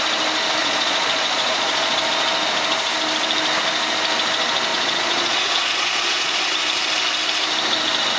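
Engine lathe running steadily while a boring bar cuts the Babbitt lining of a stern tube bearing under flood coolant: an even mechanical hiss with a faint steady high whine.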